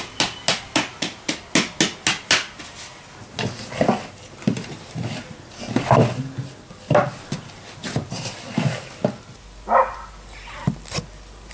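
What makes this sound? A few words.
sieve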